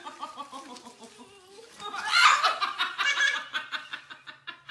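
A person laughing hard: a string of short, rhythmic ha-ha pulses that grows to its loudest about two and a half seconds in, then tapers off in quick, fading bursts.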